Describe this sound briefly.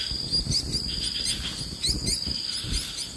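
Insect chirping in a fast, steady pulse that keeps up without a break, with softer irregular chirps now and then.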